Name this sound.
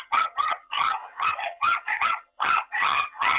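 puppy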